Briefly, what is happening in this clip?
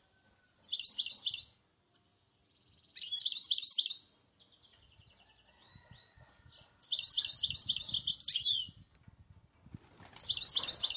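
European goldfinch singing strongly.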